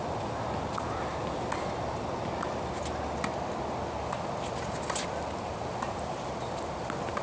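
Tennis balls hit back and forth between rackets and bouncing on a hard court during a volley rally: sharp pocks roughly once a second, a few in quick pairs, over steady background noise.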